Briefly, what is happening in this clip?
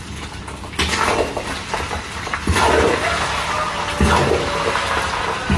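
Metal spatula scraping and turning rice in a large iron wok of hot oil, the rice sizzling as it fries into a crust.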